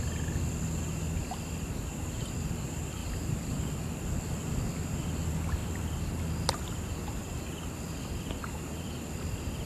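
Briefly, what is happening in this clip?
Shallow river water flowing, under a steady high-pitched drone of insects.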